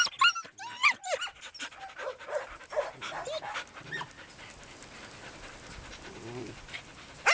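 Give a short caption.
Medium-sized dog whining and yipping excitedly in short, high cries that bend up and down, with some barking and panting.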